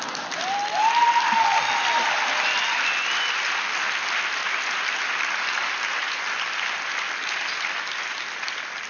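Large theatre audience applauding, swelling about half a second in and dying away near the end.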